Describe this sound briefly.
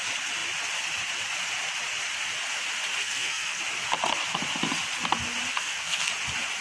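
Steady hiss.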